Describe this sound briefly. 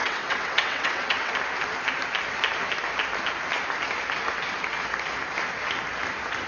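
Audience applauding steadily, a dense patter of many hands.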